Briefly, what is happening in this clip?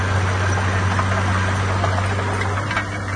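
Diesel engines of a Komatsu D20P crawler bulldozer and a dump truck running steadily under load.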